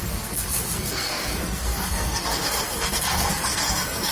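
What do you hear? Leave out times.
Paintbrush bristles rubbing oil paint onto textured canvas in short, irregular strokes, with a low rumble underneath.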